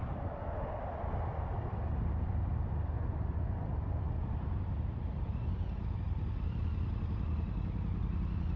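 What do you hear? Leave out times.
Touring motorcycle on the move: steady engine drone under wind noise on an on-bike camera.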